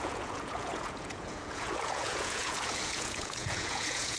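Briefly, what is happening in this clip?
A swimmer stroking through a pool.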